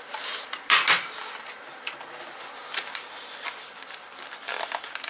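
Sheets of paper being handled, rustling with a few short sharp crackles, the loudest just over half a second in.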